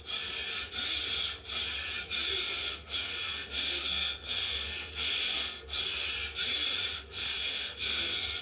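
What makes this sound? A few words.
breathing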